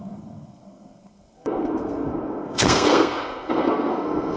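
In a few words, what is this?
shotgun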